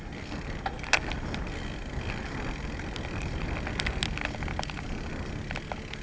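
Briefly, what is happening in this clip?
Road bike rolling over metal grating and brick paving, heard from a bike-mounted camera: a steady low rumble from the tyres and wind on the microphone, with frequent rattling clicks.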